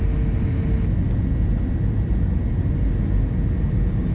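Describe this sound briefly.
Steady low rumble of an airliner's cabin during final approach and landing.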